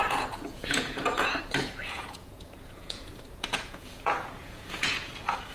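LEGO plastic bricks clicking and clattering as pieces are picked through and pressed together on a tabletop: a scattering of separate sharp clicks, some close in pairs.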